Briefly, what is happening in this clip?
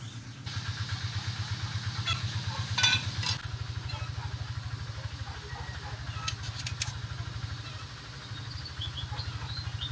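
A small engine running steadily, a low hum with a fast even pulse, with scattered light clicks and knocks over it.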